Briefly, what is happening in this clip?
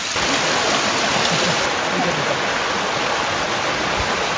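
Water trickling and splashing down a wet rock face.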